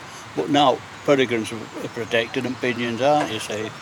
Walking Holme Pigeons
An old boy letting off homeing pigeons from a basket at the back of his car.